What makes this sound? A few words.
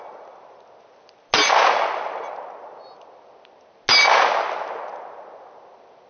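handgun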